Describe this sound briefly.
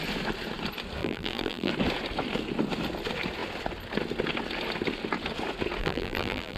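Mountain bike riding down a rough trail: tyres crunching over stones and roots, with the bike rattling and knocking continuously and unevenly.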